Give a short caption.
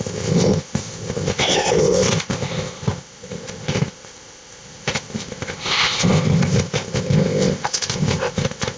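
Maine Coon cat purring softly in repeated phrases with short pauses between breaths, beside her ten-day-old kittens.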